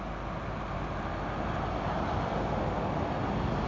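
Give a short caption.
Road traffic.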